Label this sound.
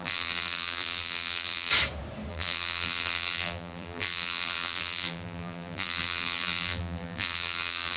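electric motor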